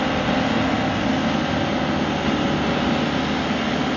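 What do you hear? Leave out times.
Diesel engines of a JCB mini excavator and a truck-mounted loader crane running steadily.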